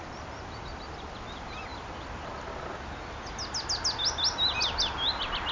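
A bird calling: a few faint high chirps early, then from about halfway a quick series of louder, sharp, high chirps, several a second, over a faint steady outdoor hiss.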